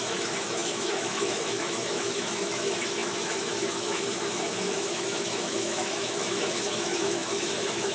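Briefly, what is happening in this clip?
Bathtub tap running steadily into the tub, an even hiss of water with a faint hum beneath it.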